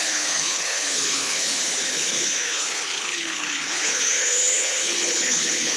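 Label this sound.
angle grinder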